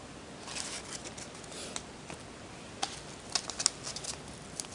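Trading cards being handled by hand: a soft paper rustle about a second in, then scattered small sharp clicks and snaps of card stock over the last two seconds.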